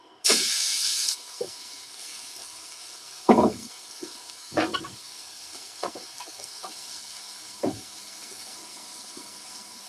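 Chicken pieces going into a frying pan of hot butter: a loud sizzle bursts out about half a second in and settles into a steady frying sizzle. Five sharp knocks break through it as the chicken is handled in the pan, the loudest about three and a half seconds in.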